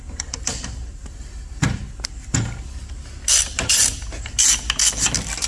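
Hand socket ratchet clicking in short runs as bolts are run down into a hydraulic pump's auxiliary pad mount, with a few sharp metal knocks in the first half.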